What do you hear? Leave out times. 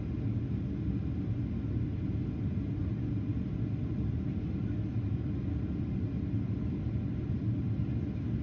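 Steady low rumble inside the cabin of a Boeing 737-800 in flight: the CFM56-7B turbofan engines and air rushing past the fuselage, heard from a window seat just ahead of the wing. The level holds even throughout, with a few faint steady tones over the rumble.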